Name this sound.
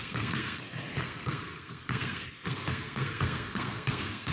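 basketball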